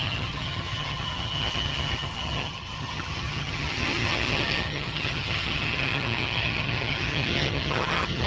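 Wind buffeting the microphone over the steady running noise of a moving motorbike and its tyres on the road.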